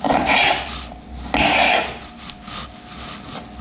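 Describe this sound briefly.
A knife cutting pickled cucumbers on a plastic cutting board.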